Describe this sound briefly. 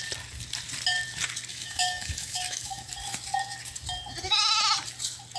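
Livestock bells clinking irregularly as the animals move.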